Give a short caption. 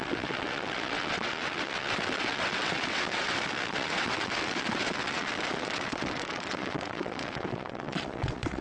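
Fireworks display.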